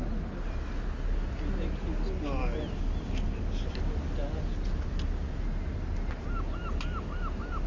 Seahouses breakwater, UK - Foghorn ... Seahouses ...
Foghorn ... Seahouses harbour ... air powered device ... open lavaliers clipped to baseball cap ... background noise ... voices ...